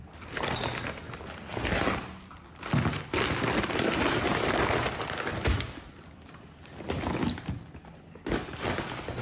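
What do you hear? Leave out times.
Groceries being unpacked from a woven plastic reusable shopping bag: the stiff bag crinkles and rustles in irregular spells as hands reach in, with a few thuds as items are set down.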